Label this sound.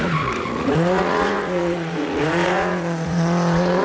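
car engine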